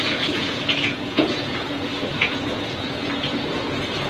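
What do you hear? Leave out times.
Soaked, washed rice sizzling and crackling in hot oil in a wok as it goes in a little at a time.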